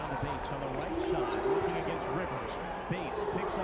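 Basketball bouncing on a hardwood court, several irregular bounces, with voices in the background.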